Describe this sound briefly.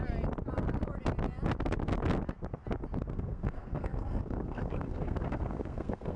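Wind buffeting the microphone over the steady road noise of a moving car, a loud continuous rumble with a few brief dips.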